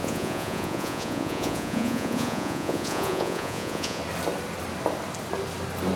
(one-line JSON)
{"title": "Porto, Rua de Cedofeita - guitar sketches", "date": "2013-10-01 13:16:00", "description": "young man sitting at one many cafes on the promenade, having his coffee and practicing guitar tunes.", "latitude": "41.15", "longitude": "-8.62", "altitude": "93", "timezone": "Europe/Lisbon"}